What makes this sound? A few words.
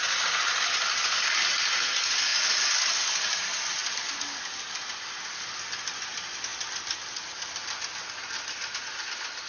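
model train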